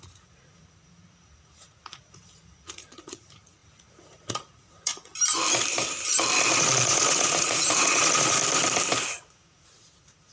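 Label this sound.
sewing machine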